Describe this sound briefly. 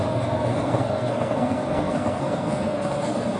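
EF64 electric locomotive running light past at close range.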